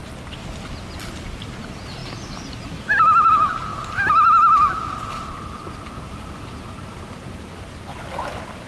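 Common loon giving its wavering tremolo call: two bursts of rapidly quavering notes a little over two and a half seconds in, the second running into a long note that slowly fades away.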